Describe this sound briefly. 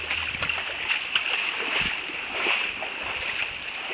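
Feet sloshing and splashing through shallow floodwater in irregular steps, over a steady high-pitched buzz.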